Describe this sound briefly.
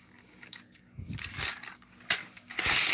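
Plastic toy helicopter with loose beads inside being pushed and handled on a tile floor: irregular clicking and rattling of beads and plastic.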